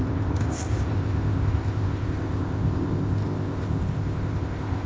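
Steady low road and engine rumble inside a moving car's cabin at cruising speed.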